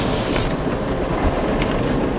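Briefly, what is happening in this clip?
Automatic car wash heard from inside the car: cloth brush strips rumbling and rubbing over the windshield and body, muffled through the glass.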